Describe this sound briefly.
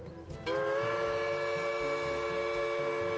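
Steam locomotive's chime whistle blowing, several notes at once, over a low rumble from the engine.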